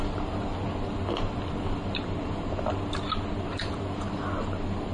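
A person eating rasmalai from a spoon: scattered small wet mouth clicks and smacks, with a few sharper clicks a little past the middle.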